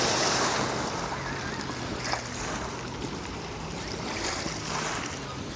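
Small sea waves washing onto a pebble beach, a hissing wash that swells and falls back every two to three seconds, loudest right at the start.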